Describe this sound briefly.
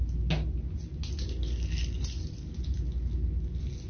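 Glossy slime being squeezed out of a plastic piping bag into a glass dish: wet squelches and a handful of sharp clicky pops spread through, over a steady low hum.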